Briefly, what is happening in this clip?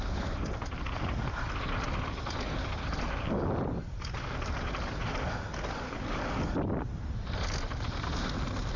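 Wind rumble on a mountain bike rider's on-board camera microphone, over the noise of tyres on a dry, dusty downhill trail, with occasional knocks from bumps.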